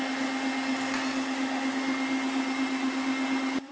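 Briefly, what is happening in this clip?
Electric stand mixer motor running steadily at speed, its beater whipping whole eggs with salt and water to a foam.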